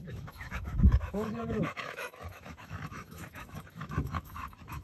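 Pit bull panting hard while it strains on its chain, with a loud thump about a second in.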